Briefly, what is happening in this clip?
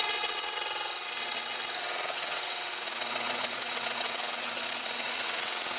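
Output of a glitchy granular effect preset built in FL Studio Patcher: a dense, hissy wash of sound grains over faint held low tones.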